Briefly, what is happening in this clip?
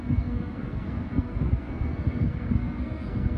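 Metro Trains Melbourne suburban electric train approaching along the track toward the platform: a steady low rumble with a faint, steady high tone running through it.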